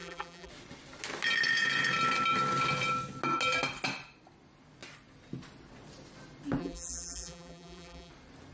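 Ceramic clinking: a ringing scrape for about two seconds, then three quick clinks, followed later by a couple of softer knocks.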